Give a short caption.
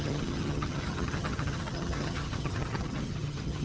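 Mountain bike descending a rough technical trail: wind rushing over the camera microphone makes a steady low rumble, with rattles and knocks from the bike over rocks and roots.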